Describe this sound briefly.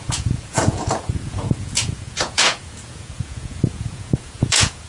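Irregular clicks and knocks with some rustling in a small wooden room.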